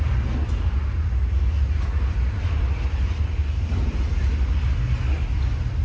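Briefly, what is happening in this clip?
Studio tour tram riding along, heard from on board as a loud, steady low rumble.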